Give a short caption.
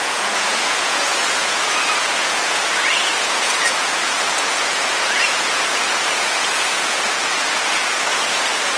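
Steady rush of running water.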